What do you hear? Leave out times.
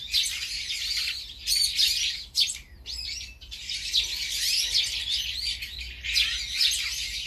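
Many small birds chirping and twittering together, the calls overlapping almost without a break.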